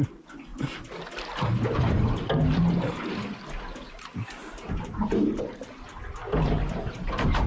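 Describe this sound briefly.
Seawater sloshing and slapping against the side of a boat hull.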